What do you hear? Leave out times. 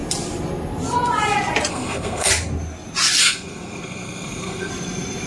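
Gas stove burner being lit under a pan of water.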